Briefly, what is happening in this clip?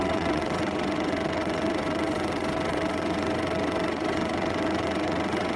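A cine film projector running: a steady mechanical whirr with a constant tone over it.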